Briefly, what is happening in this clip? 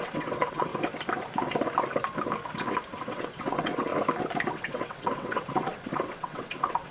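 KitchenAid Personal Coffee Maker brewing: hot water gurgles and crackles steadily through the filter.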